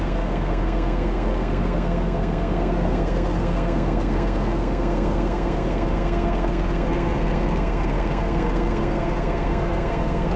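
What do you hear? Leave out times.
Loud, steady dark ambient drone.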